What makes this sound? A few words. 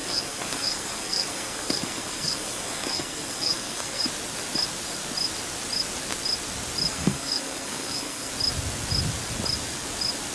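cricket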